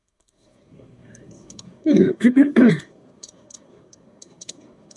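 Wooden spoon stirring a butter-and-flour roux in a stainless steel pan: scattered sharp clicks and scrapes of the spoon against the pan, with a louder cluster of knocks about two seconds in.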